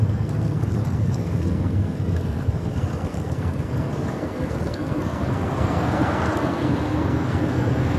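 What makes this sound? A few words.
wind noise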